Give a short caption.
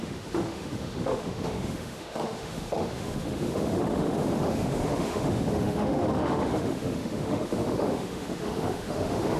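Heavy wind noise buffeting the microphone of a moving action camera, a loud, uneven low rumble, with scattered short knocks and rattles.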